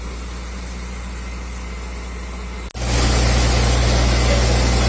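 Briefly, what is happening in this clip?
Diesel truck engine running steadily to power a truck-mounted crane, with metal clanks and rattles as its orange-peel grab closes on and lifts steel scrap frames.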